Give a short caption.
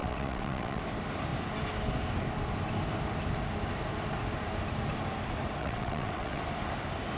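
Heavy diesel machinery running steadily: a crawler excavator's engine and hydraulics working under load as it digs and loads dirt into a dump truck.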